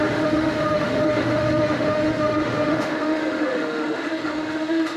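Univex SRM planetary mixer running at speed 1 with a steady motor and drive whine. About three seconds in, the stop button clicks, the low rumble drops away and the whine starts to fall in pitch as the mixer winds down. There is a second click near the end.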